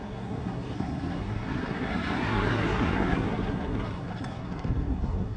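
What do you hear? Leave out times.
Nissan Patrol 4WD driving past on a sandy dirt track.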